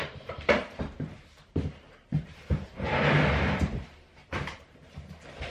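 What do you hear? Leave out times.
Rustling and short knocks of a padded coat and a large tote bag being handled on a counter.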